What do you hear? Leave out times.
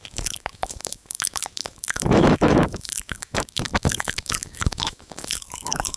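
Close-miked wet mouth sounds: rapid, irregular lip and tongue clicks and smacks, made with fingers held at the mouth.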